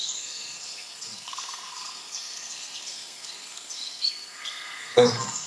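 Small birds chirping in the background: many short, high chirps and quick falling notes in rapid succession. A voice starts speaking near the end.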